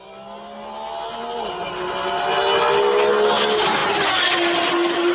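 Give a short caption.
Car engine rising out of silence, its pitch climbing as it gets louder.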